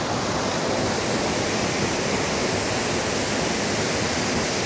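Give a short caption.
Waterfall running: a steady rush of falling water.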